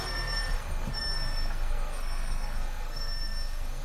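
A 2015 Audi A3's 2.0 turbocharged four-cylinder idling just after start-up, run briefly to circulate fresh oil after an oil change. Over the low engine hum, a warning chime from the car beeps about once a second.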